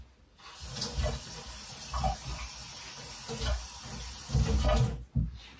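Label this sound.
water tap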